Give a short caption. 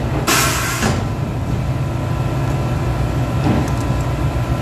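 Steady low machine hum with a faint high whine.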